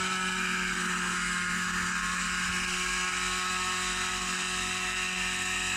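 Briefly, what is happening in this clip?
Hirobo Eagle radio-controlled helicopter's small glow-fuel engine and rotor running steadily in a low hover, a high-pitched whine whose pitch shifts slightly a few times as the throttle changes.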